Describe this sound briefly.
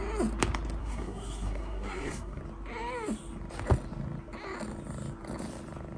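British Longhair kitten meowing again and again: about eight short, arched meows rising and falling in pitch.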